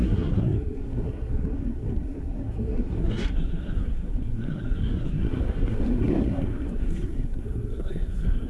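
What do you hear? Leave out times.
Wind buffeting the camera microphone during a tandem paraglider flight.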